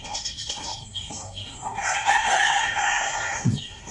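Rooster crowing: one long call of about a second and a half, starting about two seconds in, after a run of short, quick chirps. A dull thump comes just after the crow.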